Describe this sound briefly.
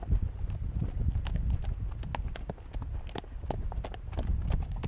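Horses' hooves clip-clopping at a walk on a rough, stony track, heard up close from the saddle. The steps come irregularly as two horses' footfalls overlap.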